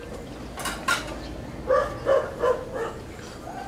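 A dog barking repeatedly in short calls, with three quick barks about two seconds in and another near the end. A brief rustle of leaves comes about a second in.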